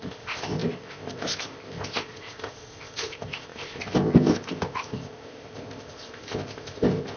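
A small dog playing with a rubber balloon: irregular bumps and scuffles of the balloon against its nose and the carpet, with scrabbling paws. The loudest bumps come about four seconds in and again just before the end.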